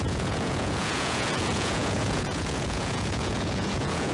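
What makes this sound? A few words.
wind noise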